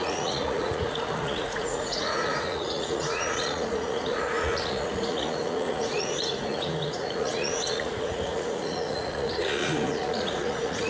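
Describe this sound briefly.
Small birds chirping over and over, above a steady wash of water running over a stainless steel sphere water feature, with a faint steady hum.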